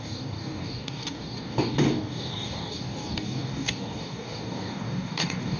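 Fingers parting and rubbing through short hair close to the microphone while picking out lice eggs: a soft rustle with a few sharp clicks spread through, the loudest about one and a half seconds in.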